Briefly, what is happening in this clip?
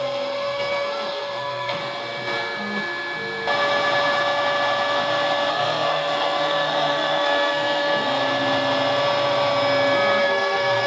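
Homebuilt CNC router carving a wooden sign: the spindle motor whines at a steady pitch while the stepper motors hum in short tones that change pitch as the axes move.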